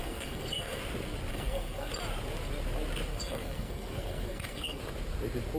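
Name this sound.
voices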